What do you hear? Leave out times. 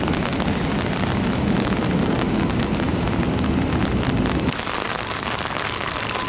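Jet airliner on the runway, its engines running loud with a high whine that slowly falls in pitch, over a steady hiss of heavy rain.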